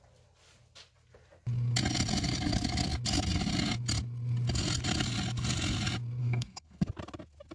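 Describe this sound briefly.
Wood lathe motor humming steadily while a turning tool cuts a spinning acacia crotch bowl blank. The cutting noise is rough and keeps breaking off as the tool meets the still out-of-round blank.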